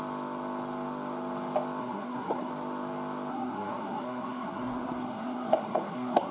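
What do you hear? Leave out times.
Hoover Vision Dynamic front-loading washing machine spinning up for an intermediate spin.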